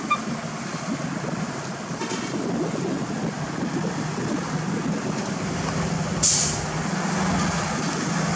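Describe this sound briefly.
Heavy truck's diesel engine running as it pulls a loaded flatbed along a dirt road, with wind buffeting the microphone.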